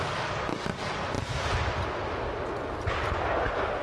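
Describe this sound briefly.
Starmine aerial fireworks going off.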